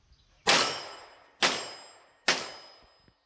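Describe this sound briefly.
Side-charging AR9 9mm pistol-calibre carbine firing single shots.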